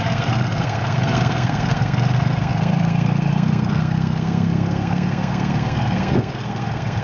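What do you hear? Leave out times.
Motorcycle engine of a Philippine tricycle running steadily under way, heard close from inside the sidecar.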